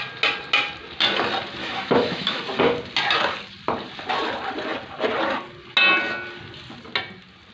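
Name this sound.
frying food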